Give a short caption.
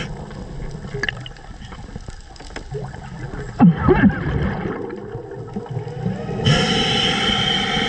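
A scuba diver breathing through a regulator underwater.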